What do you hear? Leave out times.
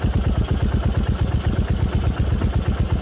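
Yamaha SR400's air-cooled single-cylinder four-stroke engine idling steadily through its silencer, freshly repacked with glass wool, with a rapid even beat of exhaust pulses.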